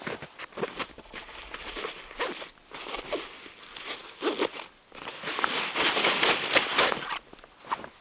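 Rucksack being handled: its fabric and straps rustling and scraping in a string of short bursts with a few sharp clicks, and a longer, denser rustle about six seconds in.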